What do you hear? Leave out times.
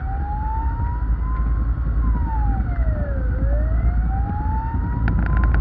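Fire engine siren wailing, heard from inside the cab over the truck's engine rumble.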